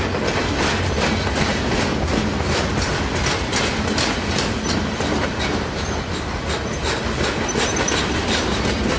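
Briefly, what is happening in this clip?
Freight train's loaded flatcars rolling steadily past: a continuous rumble of steel wheels with clickety-clack over the rail joints.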